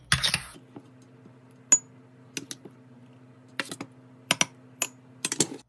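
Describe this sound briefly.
Metal spoon clinking against a small glass bowl while soaked chia seeds are scooped in: about ten sharp clinks, a few with a brief glassy ring, over a low steady hum.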